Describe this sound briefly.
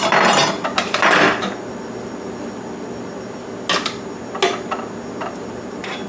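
Electric food processor chopping salsa.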